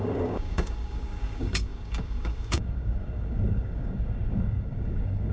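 Steady low rumble of the Sunrise Seto sleeper train running, heard from inside a berth compartment, with a few sharp clicks between about a half and two and a half seconds in.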